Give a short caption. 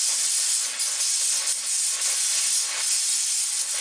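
Harris 43-2 oxy-acetylene torch cutting metal: a steady, loud hiss of the gas jet and flame, with light irregular crackles as sparks and molten slag blow off the work.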